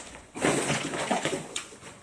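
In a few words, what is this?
plastic bags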